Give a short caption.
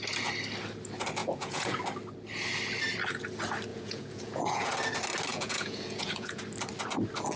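Irregular small clicks, taps and scrapes of hands and tackle as a hook is baited at a boat's bait board.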